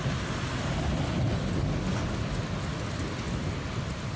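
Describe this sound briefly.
Steady rain.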